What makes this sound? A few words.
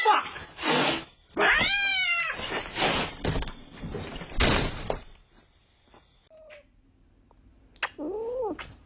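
cat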